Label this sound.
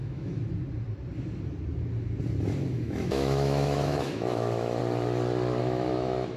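vehicle engine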